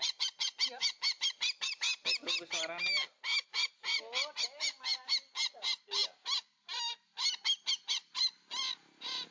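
Sintar (ruak-ruak Papua) rail calls repeated rapidly, about three short calls a second, with a brief break about six and a half seconds in: the bird's lure call used to draw it in.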